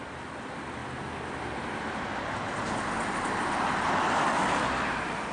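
A motor vehicle running, its noise swelling to a peak about three and a half seconds in and then fading, with a low engine hum underneath.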